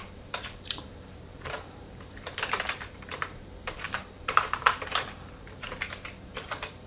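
Computer keyboard typing: irregular runs of keystrokes with short pauses between them.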